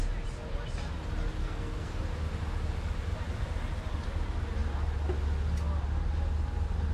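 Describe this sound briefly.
Busy street ambience heard from a slowly moving bicycle.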